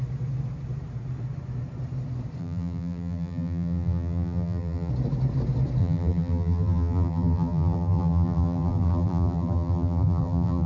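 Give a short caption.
Chevrolet LS3 6.2-litre V8 in a 1961 Corvette running at a steady idle, warming up after a cold start.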